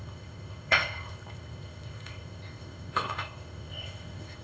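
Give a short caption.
A metal spoon knocks and scrapes against a glass mixing bowl as crumbly semolina dough is mixed. There are a few sharp clinks.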